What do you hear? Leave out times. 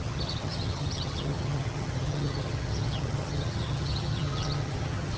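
Outdoor street ambience: small birds chirping in short, repeated bursts over a steady low hum.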